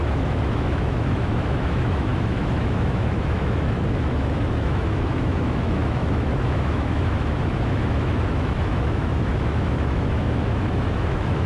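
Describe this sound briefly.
Steady wind rush mixed with the drone of a light airplane in flight, picked up by a camera mounted outside the aircraft. The sound is heavy at the low end and holds steady throughout.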